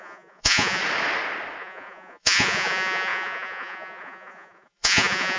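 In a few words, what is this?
rifle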